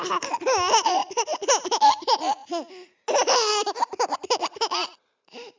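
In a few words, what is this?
baby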